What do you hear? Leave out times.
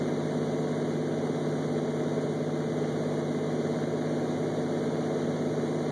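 Cessna 206's six-cylinder piston engine and propeller droning at steady power, heard inside the cabin. The pitch and level hold constant throughout.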